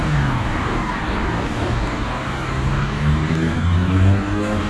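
Cars driving past on a wet street. One car's engine fades and drops in pitch right at the start; from about three seconds in, another car's engine rises in pitch as it accelerates by.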